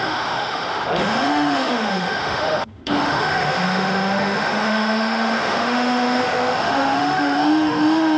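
Steinborg HY-200 blender motor: two short pulse bursts, each whining up and then winding back down. After a brief break it runs continuously, its pitch climbing in steps as the speed dial is turned up, then holding steady near the end.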